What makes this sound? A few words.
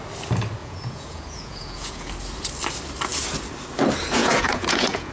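footsteps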